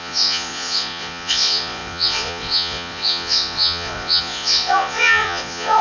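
A small bird chirping over and over, short high falling chirps about two a second. Near the end a cat meows.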